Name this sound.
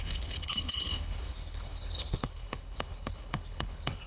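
tent peg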